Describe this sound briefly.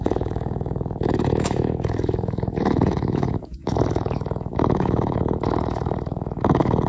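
A puma cub purring loudly in long pulses, about one per breath.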